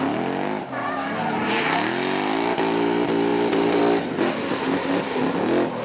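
Two drift cars' engines revving hard in a tandem drift, one of them a BMW E30 running an E39 M5 V8. The pitch sweeps up and falls back again and again, and is held near the top of the revs for a second or so about halfway through.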